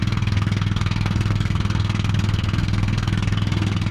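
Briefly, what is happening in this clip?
Small outrigger fishing boat's engine running steadily while the boat is underway, a constant low hum with the hiss of water and wind along the hull.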